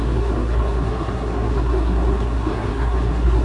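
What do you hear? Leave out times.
Steady low-pitched background rumble with a faint hum.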